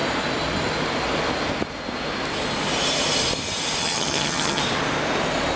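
Steady road traffic noise from passing vehicles, with a brighter hiss swelling from about two and a half to five seconds in as one passes close.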